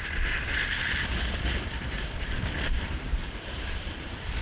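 Wind buffeting the camera's microphone in a steady low rumble with a hiss above it, broken by two short thumps, about half a second in and again near three seconds.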